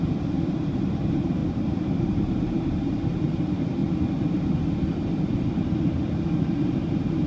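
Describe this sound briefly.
Cabin noise of a Boeing 767-300ER in its climb, heard from a window seat beside the engine: a steady, deep rumble from its Pratt & Whitney PW4060 turbofans and the airflow, with a faint steady whine above it.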